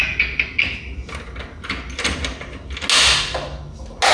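Power switch of a 1987 Toshiba Premage CRT television being worked by hand: a run of small quick clicks in the first second, then two sharp loud clicks about a second apart near the end. The set does not come on, a fault the owner puts down to its power supply.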